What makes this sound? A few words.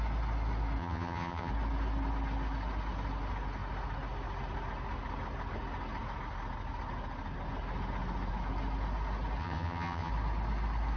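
grader engine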